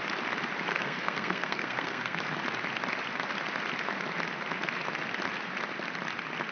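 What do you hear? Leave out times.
Audience applauding after a choral performance.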